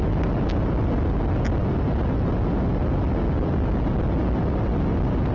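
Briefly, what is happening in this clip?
Loud, steady cabin roar of an Airbus A320-214 coming in to land: engine and airflow noise heard inside the passenger cabin, with occasional faint clicks.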